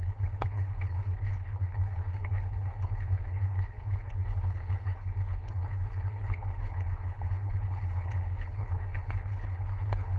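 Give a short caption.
Steady low rumble of wind and road vibration picked up by a handlebar-mounted GoPro Hero 4 on a moving bicycle rolling over wet pavement and brick, with scattered sharp clicks and rattles from bumps in the road.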